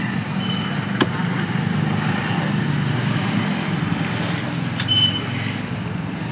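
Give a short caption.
Steady roadside background of vehicle traffic with indistinct voices, broken by a few sharp clicks.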